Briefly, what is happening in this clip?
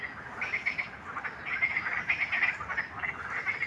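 Frogs calling in chorus.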